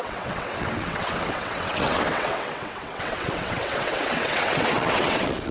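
Small waves washing and lapping in the shallows, mixed with wind rumbling on the microphone. The wash swells about one and a half seconds in and again around four and a half seconds in.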